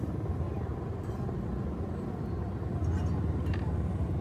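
Steady rumble of street traffic, with a few sharp clinks of a metal spatula against a griddle.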